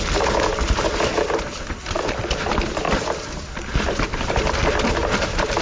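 Mountain bike riding down a muddy, root-strewn trail: the tyres, chain and frame rattling and knocking over roots in quick irregular clicks, over a steady low rumble.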